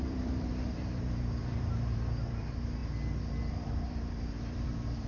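Steady low engine drone with a constant hum, unbroken and even throughout.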